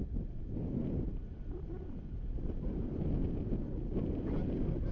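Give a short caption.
Wind buffeting an action camera's microphone in tandem paraglider flight.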